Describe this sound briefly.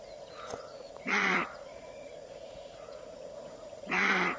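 Roe deer buck barking.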